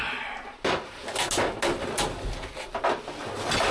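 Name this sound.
scrap metal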